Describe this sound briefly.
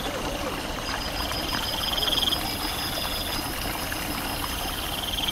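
Night-time animal chorus.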